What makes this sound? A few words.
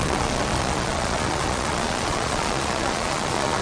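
rain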